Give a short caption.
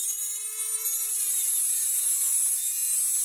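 Dremel rotary tool on high speed with a cut-off wheel, cutting aluminium tile edge trim. The motor's whine drops in pitch each time the wheel is pressed into the metal and climbs back as the pressure eases, over a steady hiss from the grinding.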